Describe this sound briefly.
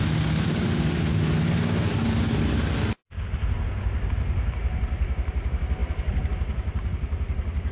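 Scania K380 coach's diesel engine running steadily at idle, a low, even pulsing throb.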